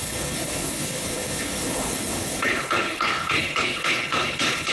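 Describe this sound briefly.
Hammer blows on metal.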